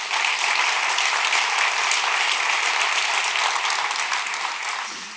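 Large audience applauding, a dense crackle of many hands clapping at once that holds steady and then dies away near the end.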